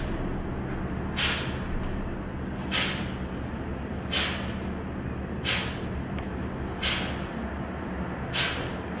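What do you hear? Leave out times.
Kapalbhati breathing.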